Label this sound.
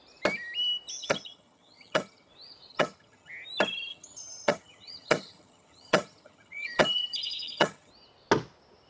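chopping bamboo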